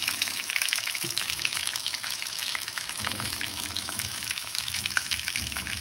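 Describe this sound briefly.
Batter-coated prawns frying in hot oil in a metal wok: a faint, steady sizzle of fine crackles.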